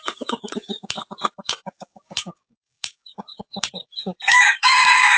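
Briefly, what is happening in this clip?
Game rooster (fighting cock) making a run of short low clucks mixed with soft clicks.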